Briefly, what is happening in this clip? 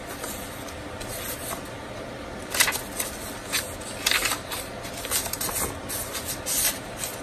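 Paper pages and tucked-in tags of a handmade junk journal being turned and handled.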